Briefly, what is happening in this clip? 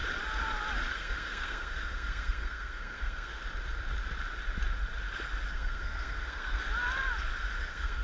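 Whitewater rapids rushing around an inflatable kayak, heard through a GoPro mounted on its bow: a steady rush of water with a constant low rumble.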